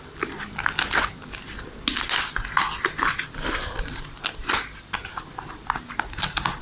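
Homemade white slime being stretched, folded and pressed by hand: quiet, irregular sticky crackling and tearing sounds.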